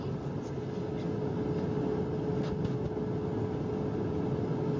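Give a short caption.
Steady drone of an airliner passenger cabin, the dense rushing noise of engines and airflow.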